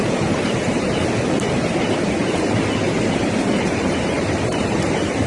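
Steady, even rushing noise with one or two faint ticks.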